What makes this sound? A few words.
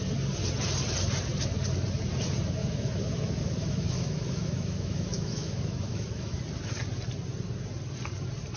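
vehicle engine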